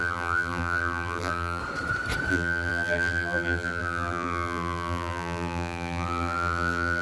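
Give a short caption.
An emergency vehicle siren wails, rising and falling slowly.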